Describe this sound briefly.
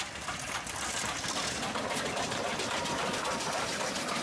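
BR Standard Class 5MT steam locomotive with its train of carriages coasting past, with no exhaust beat. It swells to a steady rumble and rapid clatter of wheels over rail joints.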